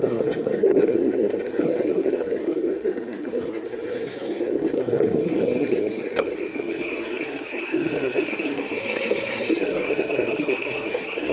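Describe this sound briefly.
Underwater sound of a venturi suction dredge running.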